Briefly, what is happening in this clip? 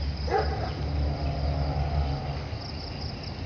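A steady chorus of insects on a riverbank at dusk: an unbroken high buzz over a low hum.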